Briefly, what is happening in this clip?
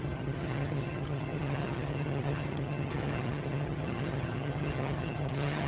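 Empty autorack freight cars rolling past, a steady low rumble of steel wheels on the rails.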